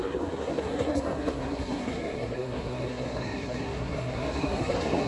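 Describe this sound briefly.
Caltrain diesel commuter trains.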